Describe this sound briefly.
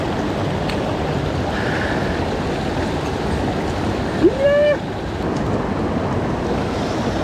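Mountain stream rushing steadily, a constant wash of water.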